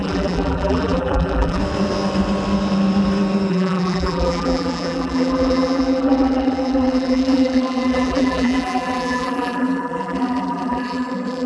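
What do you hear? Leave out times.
CMB 26cc two-stroke petrol engine of an RC racing boat, running at speed with a steady high-pitched buzz. Its note wavers a few times.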